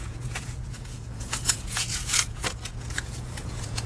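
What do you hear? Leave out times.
Crinkling and crackling of a card-and-plastic package being opened and handled, with small battery terminal protector washers picked out of it.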